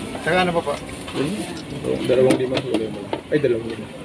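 People talking close by in several short phrases, with a few faint clicks near the middle.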